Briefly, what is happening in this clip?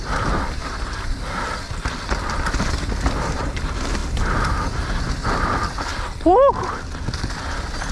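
Mountain bike rolling downhill on a dirt trail strewn with dry leaves: steady tyre noise over dirt and leaves, with a constant low rumble of wind on the microphone.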